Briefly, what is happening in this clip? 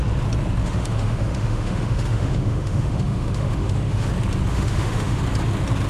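Steady rushing hiss of floodwater pouring over a road crossing, with rain.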